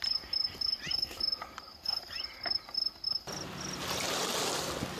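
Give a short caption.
A cricket chirping steadily.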